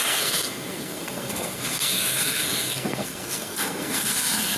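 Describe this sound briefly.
Sewing thread being drawn by hand through wool fabric: three long pulls, each a soft hiss, with quieter rubbing and handling of the fabric between them.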